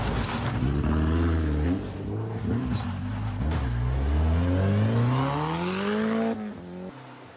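Caze Subaru off-road rally car engine under hard acceleration, the revs dropping and climbing again several times, then rising steadily for over two seconds. It cuts off abruptly about six and a half seconds in, leaving a fainter engine.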